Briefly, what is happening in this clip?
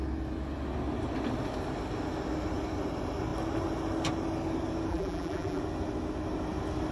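Heavy diesel engine of earthmoving machinery running steadily under work, its hum swelling and easing slightly now and then, with a few faint clicks.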